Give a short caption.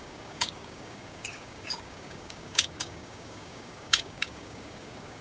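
Sharp metallic clicks and clacks of a rifle being handled and loaded between shots: scattered single clicks.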